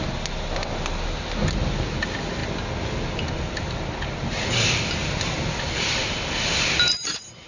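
Steady background noise with faint clicks of hand work at a scooter's front axle, then near the end a short run of bright metallic clinks: a steel spanner set down on a concrete floor.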